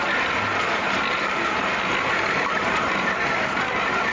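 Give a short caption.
Heavy machinery running steadily: the motor-driven clay rollers of a wire-cut brick-making machine and a JCB 3DX backhoe loader's diesel engine.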